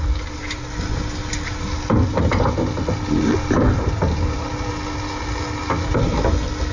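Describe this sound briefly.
A run of knocks and clatter.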